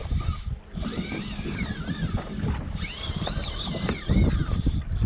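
Wind buffeting the microphone on an open boat, a gusting rumble that peaks about four seconds in, with high wavering whistling tones running over it.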